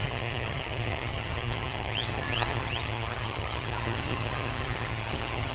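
A shallow mountain stream running over stones, heard as a steady rushing, with wind buffeting the microphone in a low fluttering rumble. About halfway through come three short high rising chirps.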